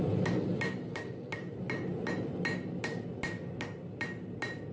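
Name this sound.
hammer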